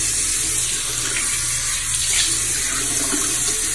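Bathroom sink tap running steadily.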